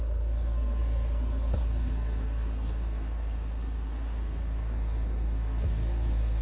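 2003 Porsche Boxster's flat-six engine idling steadily, just reinstalled after a service. It runs smooth on its new serpentine belt, its pulleys turning evenly.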